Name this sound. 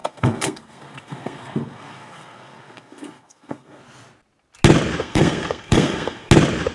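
gun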